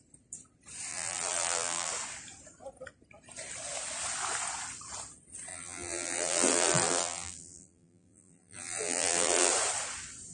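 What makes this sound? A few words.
sea waves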